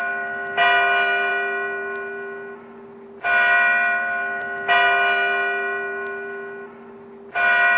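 Bell chimes struck in pairs, the second strike of each pair about a second and a half after the first, three pairs in all. Each strike rings and slowly fades over a steady low held tone.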